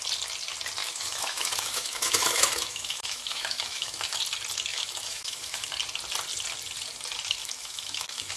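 Battered salt cod (baccalà in pastella) sizzling in hot oil in a frying pan, a steady fine crackle, while a fork stirs saffron into a bowl of batter. A short louder burst of noise comes about two seconds in.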